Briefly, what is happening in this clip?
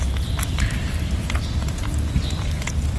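Scattered light clicks and taps of a copper cup and metal spoon working over rice in a wok, over a steady low outdoor rumble.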